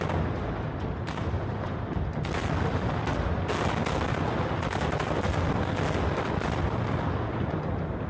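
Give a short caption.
Aerial fireworks display.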